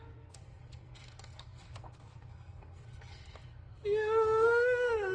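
A picture-book page turned, faint paper rustles and clicks. About four seconds in, a high, drawn-out acted yawn, its pitch rising a little and then falling away.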